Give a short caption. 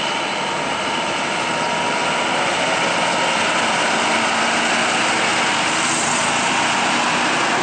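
Heavy diesel container trucks running on the road.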